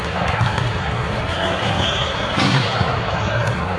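Busy indoor sports hall din: a steady wash of echoing noise with scattered ball thumps and knocks, the loudest about two and a half to three seconds in, and a few brief high squeaks.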